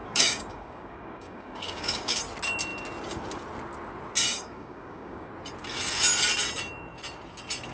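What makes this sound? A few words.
rebar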